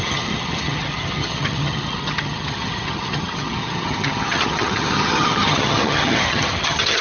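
Steady noise of road traffic passing, with a few sharp clicks near the end.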